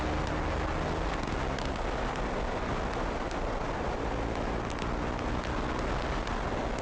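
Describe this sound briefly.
KTM Duke 390's single-cylinder engine pulling on the road.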